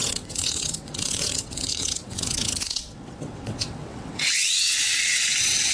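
Darda toy car's pull-back spring motor being wound with quick back-and-forth strokes, a rasping ratchet at about three strokes a second. About four and a half seconds in it is let go and the motor spins up into a loud, high whir that winds down near the end.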